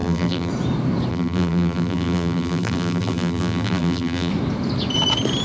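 Steady low outdoor background rumble with a faint click about halfway. Near the end the Raven38iV ornithopter's battery-powered electric motor whines up in pitch, then runs loudly with a buzz as its wings start flapping.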